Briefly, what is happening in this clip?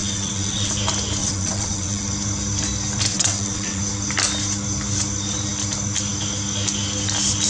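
A sheet of paper being folded and creased by hand: scattered crisp rustles, taps and creasing clicks.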